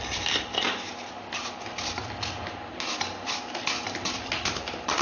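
Metal parts of a small hand-held electrical tester being handled and fitted back together: its metal tube slides over the inner parts with irregular clicks and scrapes, thickest in the first second.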